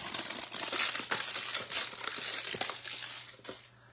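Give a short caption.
A hanger box of 2021 Panini Playbook football cards being opened by hand: scattered clicks of handling.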